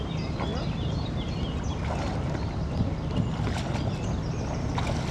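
Light water splashing from a person swimming in a life jacket, a few small splashes over a steady low outdoor rumble.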